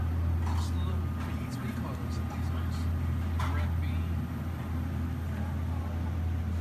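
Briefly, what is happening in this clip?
Steady low hum of a refrigerated display case's compressor and fans, with faint voices in the background.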